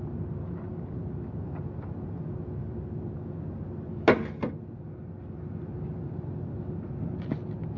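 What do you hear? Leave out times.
Tableware handled at a meal.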